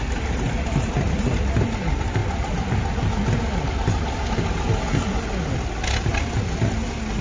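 Diesel tractor engines of Fiat 480 tractors running steadily close by, a loud, continuous low engine sound that wavers as the throttle changes.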